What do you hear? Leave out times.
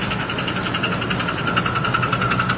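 A 7¼ inch gauge live steam tank locomotive running along its track with quick, even beats, getting louder as it passes close by and fading again.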